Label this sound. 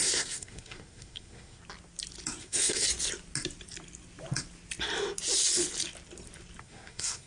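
noodle slurping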